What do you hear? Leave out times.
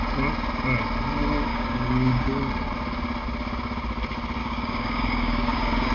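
Dirt bike's engine running while riding, with wind rumbling on the camera's microphone.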